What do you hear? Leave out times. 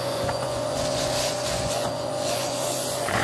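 Vacuum cleaner with a brushroll running steadily with a whine over a low hum.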